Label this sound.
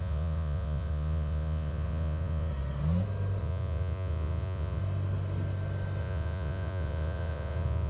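combine harvester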